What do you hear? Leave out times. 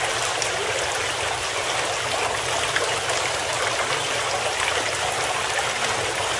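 Steady sound of flowing water, an even rushing with fine trickling detail and no change in level.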